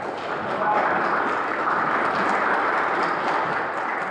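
Audience applauding: a dense patter of many hands clapping that swells about a second in and eases off near the end.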